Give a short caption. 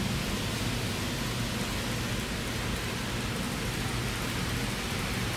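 Steady, even hiss with a faint low rumble that swells and fades underneath: N-gauge model trains rolling along the layout's track.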